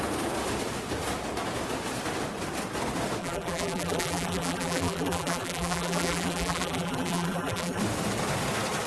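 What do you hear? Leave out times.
Rear-loader garbage truck's hydraulic packer crushing hard objects in the hopper: the engine revs up and back down.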